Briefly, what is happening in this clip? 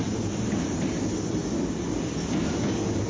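Hankyu electric train running along the platform: a steady rumble of wheels on rail, with occasional clicks as the wheels cross rail joints.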